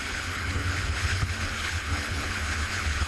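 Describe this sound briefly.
Off-road vehicle engine revving.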